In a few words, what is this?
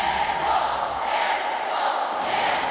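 crowd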